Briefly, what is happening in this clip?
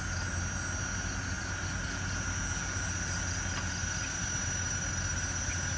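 A steady low rumble, whose source is not shown.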